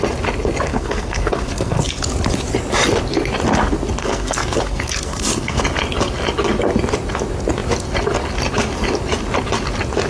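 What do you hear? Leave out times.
A person chewing and biting mouthfuls of food close to the microphone: a steady run of quick wet clicks and smacks.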